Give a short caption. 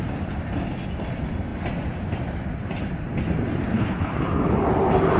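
Norfolk Southern freight train's covered hopper cars rolling past.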